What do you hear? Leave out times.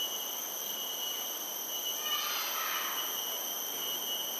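High-pitched insect drone.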